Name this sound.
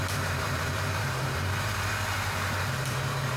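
diesel engine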